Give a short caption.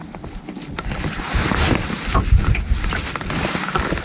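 Small waves lapping and knocking against the hull of a drifting fishing boat.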